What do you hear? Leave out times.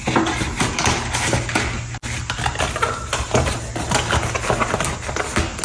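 Paper banknotes and the binder's plastic envelope pages rustling and tapping as cash is tucked into a ring-binder budget wallet and the pages are flipped.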